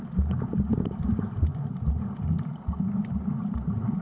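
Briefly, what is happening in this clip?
Muffled underwater noise: a dense low rumble of moving water, with frequent small clicks and crackles throughout.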